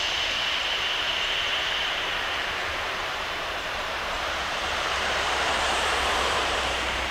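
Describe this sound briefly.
Jet aircraft engine noise.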